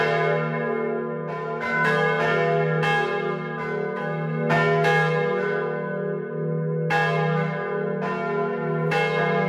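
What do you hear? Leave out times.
Five swinging church bells of the Dom Tower (Agnes minor, Kruisklok, Benignus, Adrianus and Jezus Maria Johannes) ringing together in a full peal, heard up close inside the belfry.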